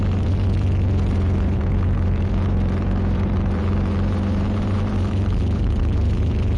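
Motorcycle engine running at a steady speed while the bike leans through curves, its pitch holding level, under heavy wind and road noise.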